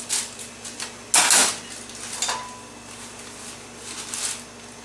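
Handling noise as dry cake mix is poured from a plastic bag into a glass mixing bowl: soft rustles and one loud clatter about one and a half seconds in, over a steady low hum.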